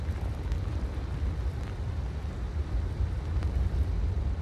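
A steady deep rumble with faint scattered crackles.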